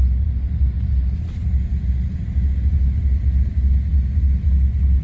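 Low, steady rumble of a car driving on a rural road, tyre and wind noise as heard from inside the cabin.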